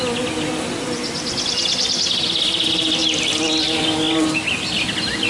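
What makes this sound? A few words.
insect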